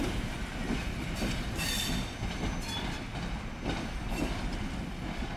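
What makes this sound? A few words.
electric train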